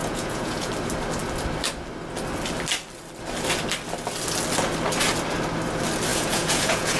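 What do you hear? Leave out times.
Crinkling and rustling of a Mystery Mini blind-box package and its foil bag being handled and opened, full of sharp crackles and clicks.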